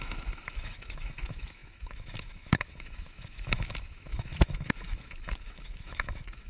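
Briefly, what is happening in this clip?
Mountain bike running down a rough, dusty dirt singletrack.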